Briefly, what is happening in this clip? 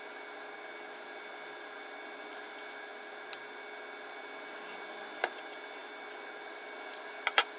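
Small, irregular clicks and ticks of hard 3D-printed plastic parts being handled and fitted together, and a utility knife cutting print supports from a plastic part, over a steady background hum.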